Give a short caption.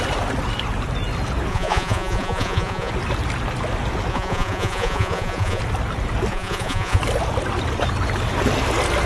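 Small waves lapping and trickling around shoreline rocks.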